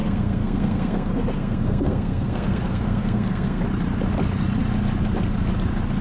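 Steady low drone of a small boat at sea with wind buffeting the microphone, and a few faint clicks over it.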